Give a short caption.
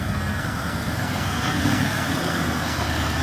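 Off-road four-wheel-drive engines working under load on dirt tracks, revving up and easing off.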